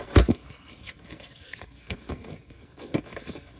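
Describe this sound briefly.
Sealed cardboard box being pulled open by hand: cardboard scraping and rustling as the taped flap comes up.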